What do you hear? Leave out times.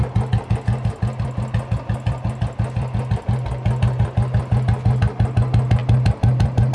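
Royal Enfield Classic 350 BS4 twin-spark single-cylinder engine exhausting through a round-bend aftermarket silencer. A couple of small clicks come as the ignition is switched on.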